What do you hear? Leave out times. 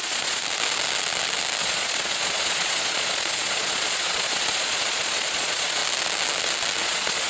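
Ground fountain firework spraying sparks with a steady, loud, high hiss.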